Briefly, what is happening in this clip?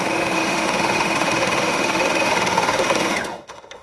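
Brother GS2700 home sewing machine stitching a straight seam at a steady speed.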